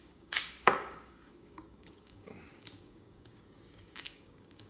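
Tape being pulled and pressed onto a camera rig right beside its on-camera microphone: two sharp rasps within the first second, then scattered small clicks and handling rustles.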